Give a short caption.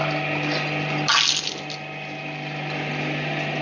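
Twin-shaft shredder running with a steady hum while its steel cutters crunch and crack plastic toys.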